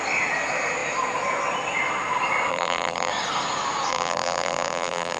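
Steady hissing background with short chirping bird calls gliding over it.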